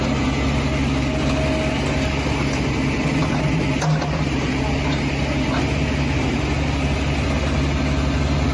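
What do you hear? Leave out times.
Caterpillar 416E backhoe loader's diesel engine running steadily, with a few short knocks from the machine working the garbage pile.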